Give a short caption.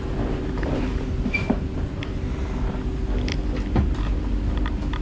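Inside an ÖBB Cityjet electric train (Siemens Desiro): a steady low rumble and hum, with scattered light clicks and knocks from the carriage.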